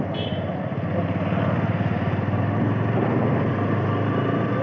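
TVS Apache RTR 160 motorcycle's single-cylinder engine pulling away and gaining speed, heard from the rider's seat with road and wind noise, getting gradually louder.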